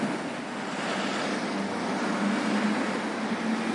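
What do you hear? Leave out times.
Road traffic.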